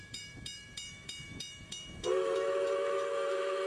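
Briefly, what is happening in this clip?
South Australian Railways 620 class steam locomotive No. 621 'The Duke' working a train.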